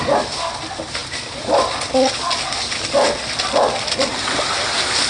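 Chickens clucking in short, low calls while foraging, a few calls every second or so, over a steady high hiss.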